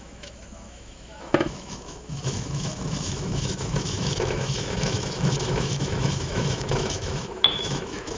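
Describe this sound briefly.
Cookware clattering: a metal utensil knocking and clinking against a pot.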